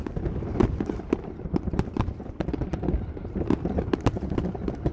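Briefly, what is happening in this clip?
Fireworks display: aerial shells launching and bursting in a rapid, unbroken string of overlapping bangs.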